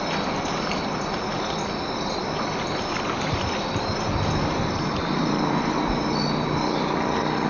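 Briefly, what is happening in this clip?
Insects trilling steadily in a chorus at two high pitches.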